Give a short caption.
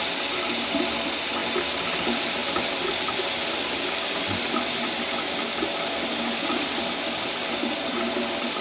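Kitchen faucet running steadily into a stainless steel sink, the water draining away down the drain.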